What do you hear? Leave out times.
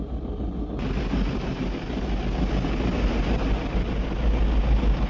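Automatic rollover car wash working over the car, heard from inside the car: a loud, steady rush of water spray and machinery with a deep rumble.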